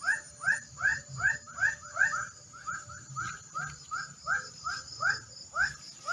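An animal calling a fast series of short rising notes, about three a second, with a steady high-pitched drone behind it.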